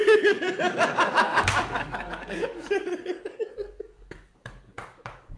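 Men laughing hard: a loud burst of rapid, pulsing laughter for about three seconds that then tails off into quieter snickers and a few short sharp sounds.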